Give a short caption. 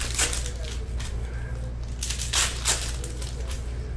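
Foil trading-card packs torn open and crinkled by hand: several short rips and rustles.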